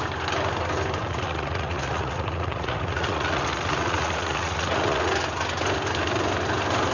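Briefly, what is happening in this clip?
The Lombardini LDW 1503 three-cylinder diesel of a ProTrac MT8 minitractor runs steadily, driving a Farmi CH 160F disc wood chipper through the PTO. Scattered light clicks and knocks come through over it.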